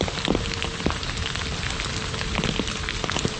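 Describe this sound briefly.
Rain falling on a shallow puddle and wet leaf litter.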